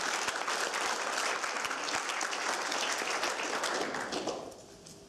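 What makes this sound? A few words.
applause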